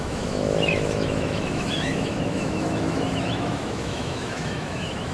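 Outdoor ambience: a steady low rush of wind and distant noise, with small birds chirping now and then and a faint pitched sound about a second in.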